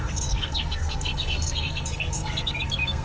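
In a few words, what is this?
bobolink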